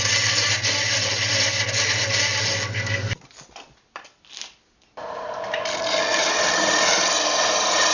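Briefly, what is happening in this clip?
Bandsaw running and cutting a wooden hammer handle.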